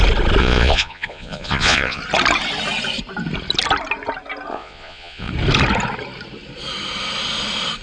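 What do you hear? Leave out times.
Scuba regulator breathing underwater: a hissing draw on each inhale.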